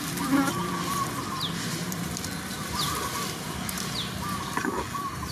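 Repeated short high-pitched animal calls over a faint outdoor background. A quick falling whistle and a wavering chirp come about every second and a half.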